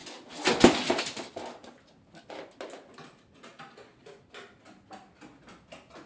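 A dog's claws clicking and scuffling on a wooden floor as it scampers about, in quick uneven clicks, with a louder scuffle about half a second in.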